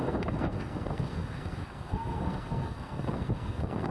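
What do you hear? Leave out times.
Wind buffeting the microphone of a camera riding along on a moving bicycle.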